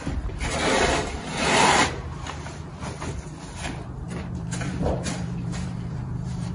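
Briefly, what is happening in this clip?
A scoop shovel scraping through wet wood shavings on a horse-stall floor.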